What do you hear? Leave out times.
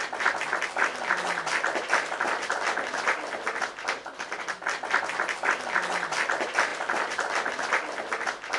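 Steady applause: many hands clapping in an even, dense patter throughout.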